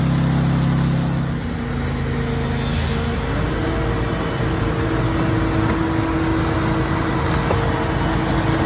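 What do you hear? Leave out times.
Volumetric concrete mixer truck running while it produces concrete: steady engine and machinery noise.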